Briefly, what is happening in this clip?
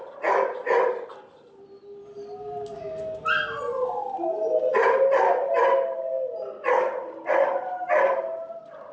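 Shelter dogs barking in repeated bursts and howling.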